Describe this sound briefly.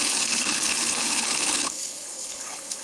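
TVR1A model twin-cylinder reversing marine steam engine running fast, a steady mechanical clatter with hiss.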